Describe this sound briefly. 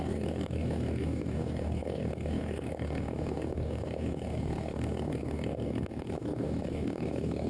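WWII fighter V-12 piston engines, a Supermarine Spitfire's and a P-51 Mustang's, running at low power as the aircraft taxi on the ramp.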